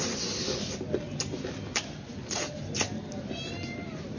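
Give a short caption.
Close-up eating sounds: a loud slurp as a handful of curry and rice goes into the mouth.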